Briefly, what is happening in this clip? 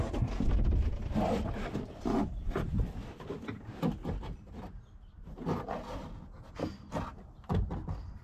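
Handling noises: scattered light knocks, clicks and rustles.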